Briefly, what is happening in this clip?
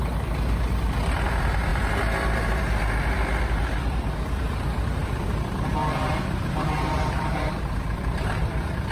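Shibaura tractor's diesel engine running steadily.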